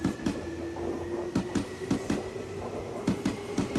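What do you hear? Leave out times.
Seibu new 2000 series electric train pulling away, its whine rising in pitch as it gathers speed while the wheels clack over the rail joints again and again.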